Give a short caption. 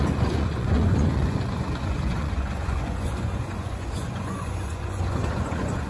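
Diesel engines of a JCB 3DX backhoe loader and an Ashok Leyland lorry running as the lorry pulls up and manoeuvres into place beside the backhoe.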